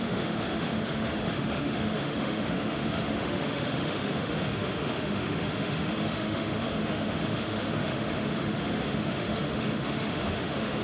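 Waterfall and white water rushing steadily into a river pool close to the microphone, an even unbroken rush.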